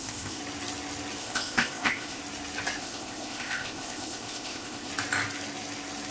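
Chopped onion with ginger-garlic paste frying in hot oil in a kadai, sizzling steadily. A spatula stirs through it, scraping and knocking against the pan several times at uneven intervals.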